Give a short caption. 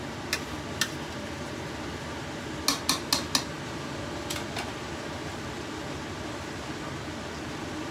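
A cooking spoon scraping and knocking against a stainless steel pot while chopped beef is stirred as it sautés.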